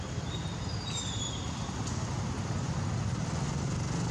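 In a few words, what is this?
vehicle engine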